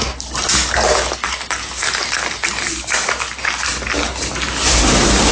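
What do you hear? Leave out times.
A raccoon chewing a marshmallow: quiet, wet smacking and small mouth clicks.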